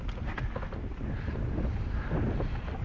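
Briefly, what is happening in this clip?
Wind buffeting a GoPro's microphone during a fast mountain-bike descent, with the bike rattling and clattering over rough trail in quick, irregular knocks.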